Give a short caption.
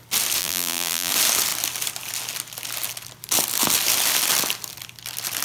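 Inflated plastic air-pillow packing bags crinkling in irregular bursts as a tabby cat paws and bites at them, with short pauses between bursts.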